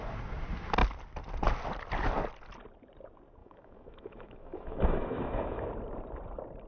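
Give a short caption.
Ocean wave breaking over a waterproof action camera in the surf.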